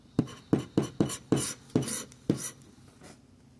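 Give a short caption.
Plastic scratcher tool scraping the coating off a paper scratch-off lottery ticket.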